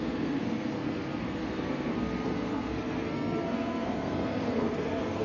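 Feed mixer wagon running as it discharges feed along the feed alley: a steady mechanical drone of its drive and augers, with a faint steady hum.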